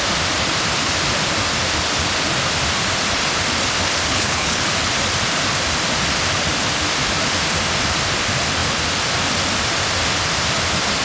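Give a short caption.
Brook waterfall pouring over stepped rock ledges into a pool: a steady, even rush of falling water.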